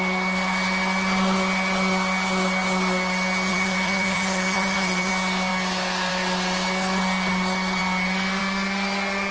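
Orbital sander with an 80-grit disc running against carved red cedar: a steady motor hum at one even pitch over the hiss of sandpaper on wood.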